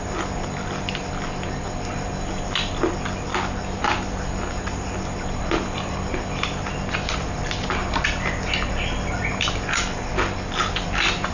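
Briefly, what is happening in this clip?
Close, faint mouth sounds of eating fried rice vermicelli and fritters by hand: chewing, with scattered short smacks and clicks, over a steady background hum.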